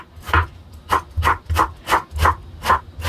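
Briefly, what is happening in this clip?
Kitchen knife dicing an onion on a wooden cutting board.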